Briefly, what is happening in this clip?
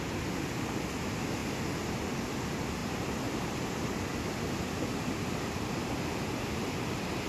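A muddy mountain river in full flood.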